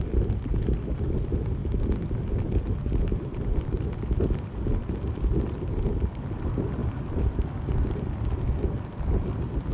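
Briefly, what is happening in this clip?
Wind buffeting the microphone of a moving camera, a gusty low rumble.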